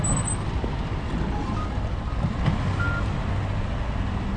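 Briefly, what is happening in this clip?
Steady rush of riding noise and passing city road traffic heard from a moving bicycle.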